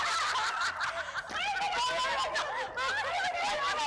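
A group of women laughing together, with several voices overlapping in giggles and shrieks of laughter.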